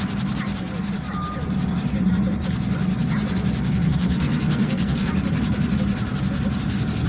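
Coloured pencil scratching on paper in rapid back-and-forth shading strokes.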